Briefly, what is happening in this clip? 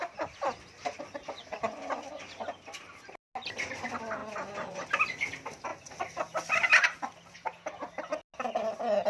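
Chickens clucking repeatedly, a rooster among white hens, with many short clicks and scratches.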